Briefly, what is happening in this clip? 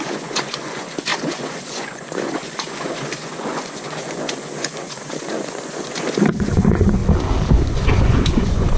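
A saddle mule walking, its hooves knocking in a steady walking rhythm on leaf-littered woodland ground.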